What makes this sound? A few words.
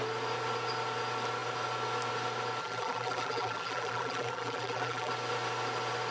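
metal lathe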